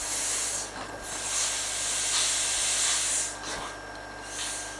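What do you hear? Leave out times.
Breath blown by mouth into the valve of an inflatable clownfish pool toy.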